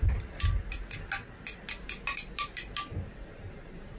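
A long metal bar spoon stirring a drink in a glass, clinking against the glass about five times a second. The clinks stop about three seconds in.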